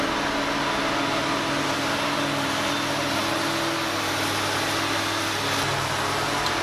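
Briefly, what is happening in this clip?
Claas Jaguar 930 forage harvester running under load, picking up and chopping a grass swath, together with the diesel engine of the Case IH tractor pulling the forage trailer alongside.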